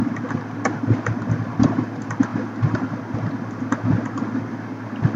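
Computer keyboard being typed on: quick, irregular key clicks, several a second, over a steady low hum.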